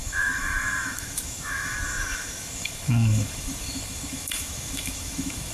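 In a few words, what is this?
crow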